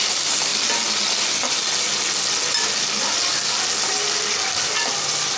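Sliced onions sizzling steadily in hot oil in a kadai as they are sautéed, with a few light clicks of a slotted spoon stirring them.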